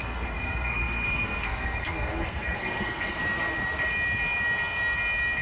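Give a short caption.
Railroad grade-crossing bells ringing steadily as the tail of an MBTA commuter train clears the crossing.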